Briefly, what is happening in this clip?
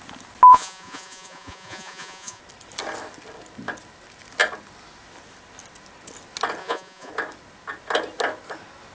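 Three short, loud, single-pitch bleeps of the kind used to censor swearing.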